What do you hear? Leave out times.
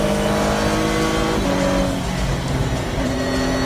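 Renault RS01 race car's twin-turbo V6 heard from inside the cockpit at speed. The engine's pitch climbs hard and drops sharply at each gearchange, over and over, as the car accelerates and brakes around the circuit.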